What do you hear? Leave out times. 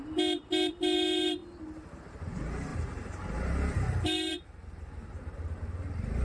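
Vehicle horns honking in a traffic jam: a long blast.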